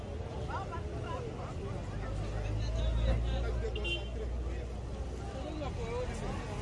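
Indistinct conversation of several people talking at once, with a low rumble swelling in the middle and loudest about halfway through.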